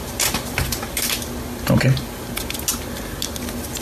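Pokémon trading cards being handled and slid against each other in the hands: a run of faint, irregular small clicks and ticks.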